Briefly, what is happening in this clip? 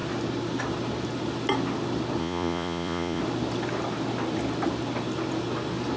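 Beef broth pouring steadily from a glass measuring cup into quart canning jars filled with meat and vegetables.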